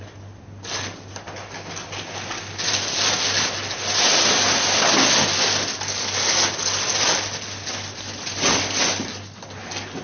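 Plastic grocery bags rustling and packed groceries being handled as a shopping cart is unloaded, in irregular crinkling bursts with small knocks. It starts faint and is loudest around the middle.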